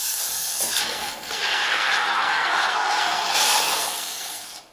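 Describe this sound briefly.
Tools working wood, in a few edited clips.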